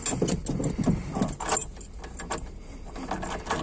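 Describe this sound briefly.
Irregular light metallic clicks and jangling, like small metal parts being handled.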